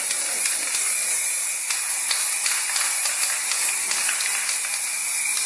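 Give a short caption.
Aerosol spray-paint can hissing steadily as sheet-metal panels of a fan heater housing are painted.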